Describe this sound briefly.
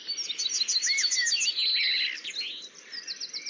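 Several birds chirping and singing together.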